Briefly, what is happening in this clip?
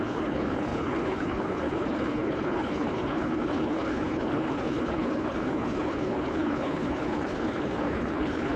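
Steady, unchanging drone of a boat's motor running.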